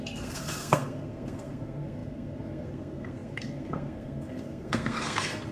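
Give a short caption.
Plastic slotted spoon stirring water in a stainless steel stockpot, with a few sharp knocks of the spoon against the pot.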